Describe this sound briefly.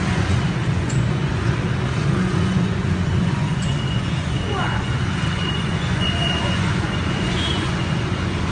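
Steady low rumble of street traffic, with faint voices in the background.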